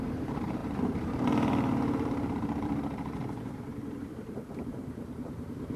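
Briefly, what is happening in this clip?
Loud exhaust of a 2009 Yamaha Raider S V-twin, straight-piped since its baffle fell off, heard while riding.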